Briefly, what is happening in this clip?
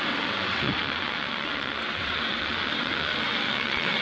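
Northern Class 156 Super Sprinter diesel multiple unit pulling out under power, its underfloor Cummins diesel engines running with a low hum and a hissing whine that grows steadily louder as the cars pass.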